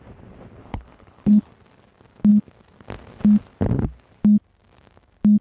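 Film leader countdown beeps: a short low beep once a second, five times, each with a sharp click at its start. Underneath runs a steady hiss and crackle like an old film soundtrack, with one extra click before the first beep and a brief louder crackle burst shortly after the third.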